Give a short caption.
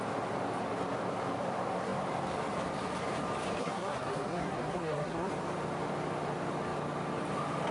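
Inside a Sunwin city bus on the move: a steady hum from the bus's drive system and the road, its pitch drifting up and down with speed, with a few short clicks or rattles from the cabin.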